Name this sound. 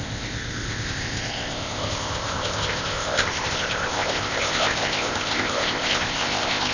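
stream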